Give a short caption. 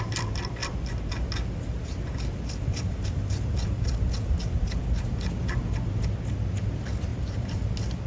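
Castle nut being turned by hand on the freshly cut threads of a steel shoulder bolt to test the fit.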